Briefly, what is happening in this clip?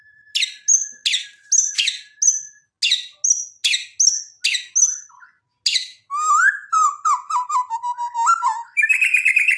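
White-rumped shama singing: a held whistle and separate sharp sweeping notes.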